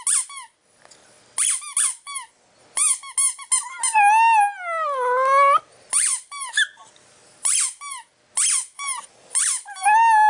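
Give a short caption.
Pomchon puppy howling at a squeaky toy as it is squeezed again and again. A long steady howl opens, and three more howls slide down in pitch.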